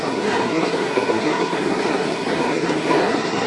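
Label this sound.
machine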